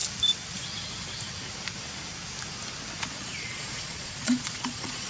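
Pig-tailed macaques picking and tearing at a husked coconut: a few light clicks, then one sharp crack about four and a half seconds in, over a quiet outdoor background.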